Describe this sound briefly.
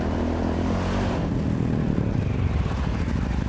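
Yamaha XT660R single-cylinder engine pulling the motorcycle up an icy bobsled track on ice-studded tyres, its pitch rising and falling with the throttle.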